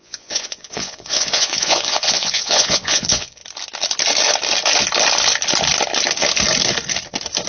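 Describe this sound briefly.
Foil wrapper of an O-Pee-Chee Platinum hockey card pack crinkling and tearing as it is opened by hand.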